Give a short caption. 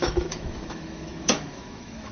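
Electric arc welding.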